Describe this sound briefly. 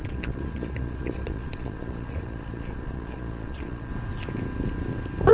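A cat purring steadily, close up against the microphone.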